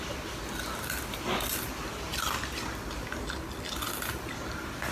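Boston terrier biting and chewing a crisp dried pollack strip held in a hand, with several faint, irregular crunches.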